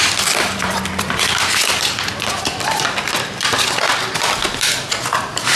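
Plastic wrapper of a trading card pack crinkling and tearing as it is pulled open by hand, a busy run of irregular sharp crackles and rustles.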